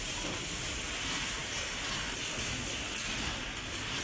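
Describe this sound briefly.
Automated rigid gift-box making machinery running steadily, with frequent irregular clacks and knocks from its moving parts and occasional short stretches of hiss.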